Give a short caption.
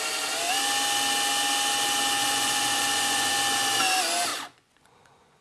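Power drill boring a hole through the metal top of a tube-amplifier chassis.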